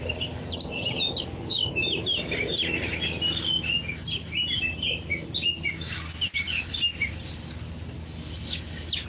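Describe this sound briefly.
Small songbirds chirping and twittering, many short high calls overlapping.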